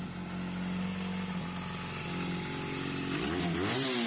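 Classic 50cc moped engine idling steadily, then revved up and down a few times in quick blips from about three and a half seconds in. It runs without problems.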